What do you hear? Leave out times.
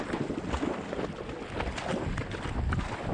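A dog splashing through shallow pond water and scrambling onto a muddy bank, heard from a GoPro strapped to its back: a steady rush of water and wind noise on the microphone, with frequent small knocks from the camera mount.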